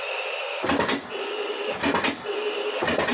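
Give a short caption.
Homebuilt compressed-air piston engine running slowly on about 30 psi.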